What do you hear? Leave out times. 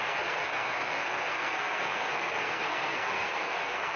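Steady, even rushing noise, constant throughout, with no separate drops, knocks or voices standing out.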